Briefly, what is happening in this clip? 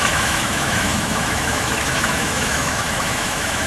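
Domestic ducks paddling and dabbling in a shallow plastic tub of water.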